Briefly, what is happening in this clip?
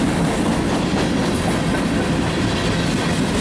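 Freight train of tank cars rolling past close by.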